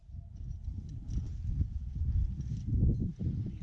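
Low, uneven rumble of wind buffeting a body-mounted camera's microphone, with scattered light knocks and rustles from climbing rope and gear being handled.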